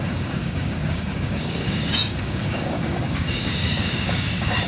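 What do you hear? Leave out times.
A diesel freight locomotive passes close by.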